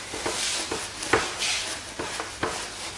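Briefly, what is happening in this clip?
A bare hand wiping marker writing off a whiteboard: a series of short rubbing swishes.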